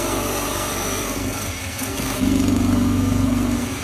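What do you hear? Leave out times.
Drill press running with its bit boring into small wooden discs held in a jig.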